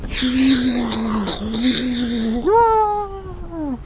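A man's voice imitating a car engine: a steady buzzing drone for a couple of seconds, then a jump to a higher note that slides steadily down, like a car accelerating away.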